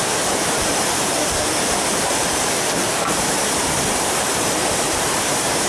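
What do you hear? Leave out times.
Steady hiss of steam from a Kerr Stuart 0-4-2 saddle tank steam locomotive standing in steam.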